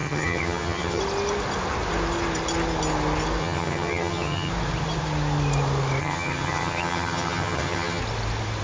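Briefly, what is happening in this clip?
Small birds chirping in short, scattered calls over faint field ambience.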